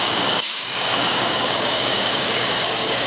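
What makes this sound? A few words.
robot motor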